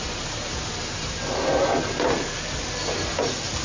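Wooden spatula stirring wet rice and lentils through hot ghee and spices in a metal pot, over a low steady sizzle of frying. The spatula scrapes the pot and knocks against it a few times in the second half.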